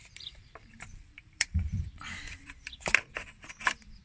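Scattered light clicks and knocks of hands handling plastic engine-bay parts, with a soft rustling thump near the middle.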